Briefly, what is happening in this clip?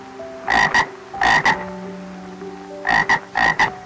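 Tree frogs calling.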